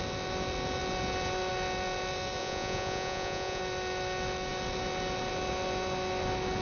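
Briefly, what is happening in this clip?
Sky Eye RC plane's electric motor and propeller whining steadily in flight.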